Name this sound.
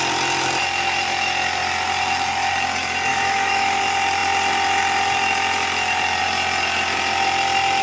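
air compressor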